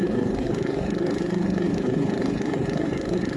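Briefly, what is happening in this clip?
A 16mm film projector running: a steady mechanical hum of several held tones with a fine, fast flutter underneath, the sound of the projector replaying a silent film.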